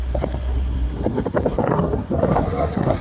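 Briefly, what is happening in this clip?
Wind buffeting the microphone in irregular gusts over the steady low rumble of a moving pickup truck, heard from its open cargo bed.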